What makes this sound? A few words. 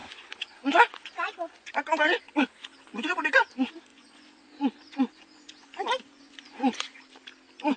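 human voice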